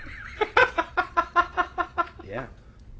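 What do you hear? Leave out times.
A man laughing: a breathy giggle.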